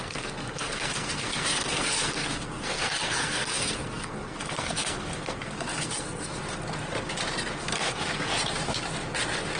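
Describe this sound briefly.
Crumpled brown packing paper and clear plastic wrap crinkling and rustling in irregular bursts as they are pulled off a rifle, with a few sharp clicks.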